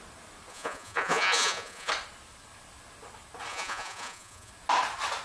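A run of irregular knocks and clatters of parts and tools being handled, loudest at about a second in, with another sharp knock near the end.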